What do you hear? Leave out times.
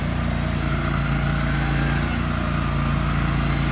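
Small amphibious ATV engine running steadily as the vehicle drives through creek water, with a higher whine that rises and falls a few times.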